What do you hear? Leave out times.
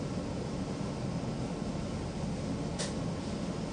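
Cabin sound of a Stockholm Metro C20 train running through a tunnel: a steady low rumble of wheels and traction equipment.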